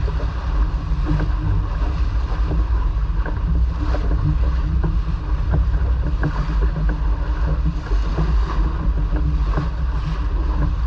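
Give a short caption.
Steady rush and rumble aboard a sailboat under way: wind buffeting the microphone and water running along the hull, with no break.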